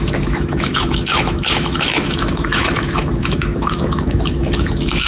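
A large dog biting and crunching chunks of raw green vegetable, in irregular crisp, wet crunches several times a second.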